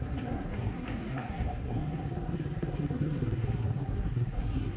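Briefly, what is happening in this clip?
Street traffic with a motor vehicle engine running close by, a steady low rumble.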